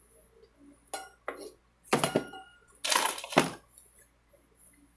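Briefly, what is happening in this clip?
Household objects being handled and set down close to the microphone: a series of sharp knocks and clinks with some rustling.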